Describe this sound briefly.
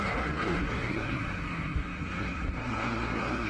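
Motocross dirt bike engine revving up and easing off again and again as it is ridden hard around a dirt track, heard from the rider's helmet camera. Occasional knocks and rattles break in over the engine.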